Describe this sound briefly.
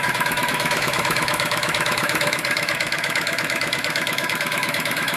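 Scratch-built, spirit-fired flame licker (vacuum) engine running steadily at speed with an even, fast mechanical patter and a few steady tones; it runs very smooth and very quiet.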